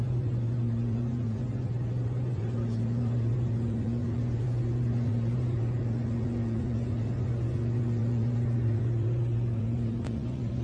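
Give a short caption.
Single-engine light aircraft's piston engine and propeller droning steadily, heard from inside the cockpit. The low drone holds steady while a higher hum above it fades in and out.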